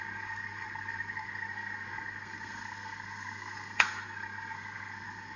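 Vorwerk Thermomix motor running steadily at its slowest stirring speed (0.5), a constant whine and hum as it mixes cake batter. A single sharp click about three and a half seconds in.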